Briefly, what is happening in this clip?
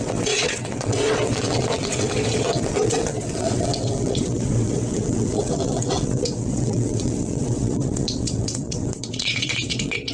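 An egg frying in oil in a metal wok.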